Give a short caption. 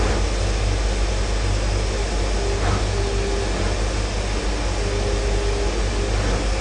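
Haas Multigrind CB CNC grinding machine running as it probes the teeth of a hob cutter.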